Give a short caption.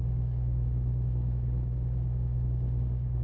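Diesel engine of a spits canal barge running steadily at cruising speed, heard on board as a deep, even drone that does not change.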